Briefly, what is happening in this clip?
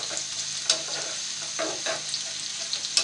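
Chopped onions frying in oil in a pan, a steady sizzle, while a metal spatula stirs them with irregular scrapes and clicks against the pan. The onions are close to done.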